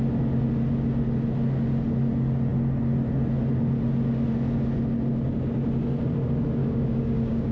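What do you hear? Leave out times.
Motorboat engines running steadily at speed, a constant low drone over the rush of water from the wake.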